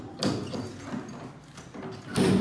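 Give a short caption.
A key rattling and turning in a door lock.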